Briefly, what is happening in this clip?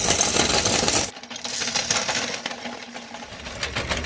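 Motor-driven meat grinder running with its pulley wheel spinning, a steady whirring rattle as it crushes small candy balls into powder.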